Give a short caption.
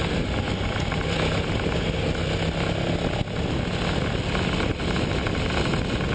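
Motorcycle engine running at road speed, with heavy wind rumble on the microphone. The level stays steady throughout.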